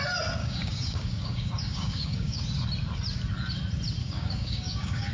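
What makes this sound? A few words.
rooster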